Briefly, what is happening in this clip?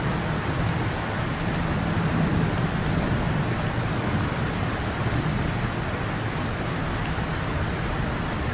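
Steady rain falling.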